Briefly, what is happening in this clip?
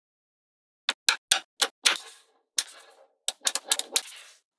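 Small metal magnetic balls clicking and snapping together as rows of them are joined into a flat sheet.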